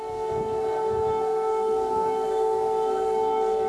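Civil-defence air-raid siren holding one steady, unwavering tone, warning of an air attack, with an uneven low rumble beneath it. It rises quickly at the very start.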